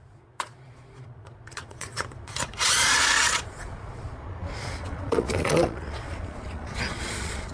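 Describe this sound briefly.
Cordless DeWalt impact driver unscrewing spark plugs in short runs.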